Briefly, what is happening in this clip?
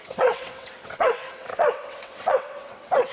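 Dogs barking and yapping during rough play.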